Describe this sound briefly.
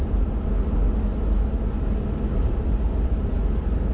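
A car's engine and tyre rumble heard from inside the cabin while driving.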